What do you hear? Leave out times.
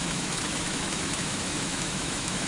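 Steady rushing water noise, even and unbroken, with no distinct strikes or splashes.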